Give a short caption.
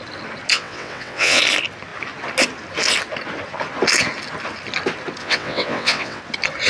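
Close-miked eating of rice and curry by hand: wet chewing and sharp lip-smacking clicks throughout.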